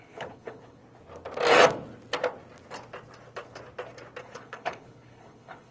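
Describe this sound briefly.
Scattered clicks, taps and light scrapes of metal parts as a front bumper and grille are fitted to a classic car by hand.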